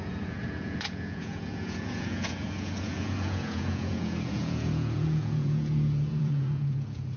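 An engine running steadily; its pitch climbs about three and a half seconds in and drops back about six and a half seconds in. A few light clicks sound over it.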